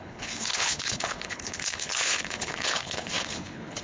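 Wrapper of a 2010 Topps Magic Football card pack crinkling and tearing as it is ripped open by hand. The sound comes in a run of crackling bursts starting about half a second in and is loudest around the middle.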